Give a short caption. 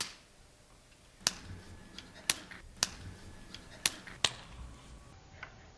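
A handgun being handled.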